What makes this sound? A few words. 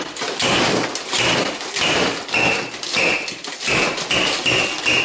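toy hammer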